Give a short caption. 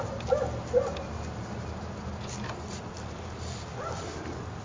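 A dog barking.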